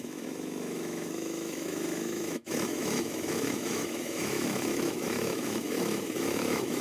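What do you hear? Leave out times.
Cordless drill driving a spade bit into a wooden board, boring a hole and chewing out wood chips.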